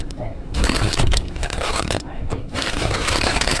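Plastic packaging crinkling as it is handled, in two spells of rustling, about a second in and again near the end.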